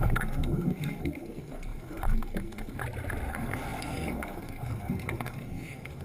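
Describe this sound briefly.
Underwater sound of scuba breathing through a regulator.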